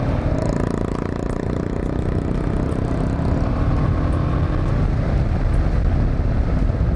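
Royal Enfield Himalayan's 411 cc single-cylinder engine running under way as the motorcycle picks up speed on an open road, with wind noise on the microphone; the sound stays loud and steady, rising slightly.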